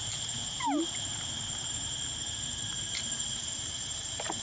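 A macaque gives one short squeak about a second in, falling quickly in pitch, over a steady high insect drone.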